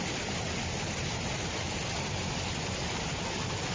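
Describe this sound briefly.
Shallow stream flowing steadily over stones, a continuous rushing water sound, with a few faint, short, high chirps now and then.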